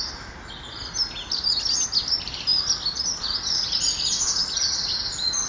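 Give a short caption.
Several woodland songbirds singing together in a dawn chorus: a continuous stream of high, quick chirps and warbles.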